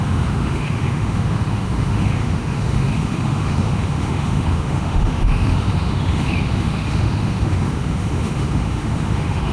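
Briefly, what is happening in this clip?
Dull hoofbeats of a Thoroughbred horse moving over sand arena footing, over a steady low rumble.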